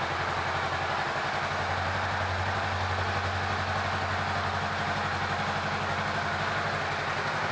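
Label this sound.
motorcycle engine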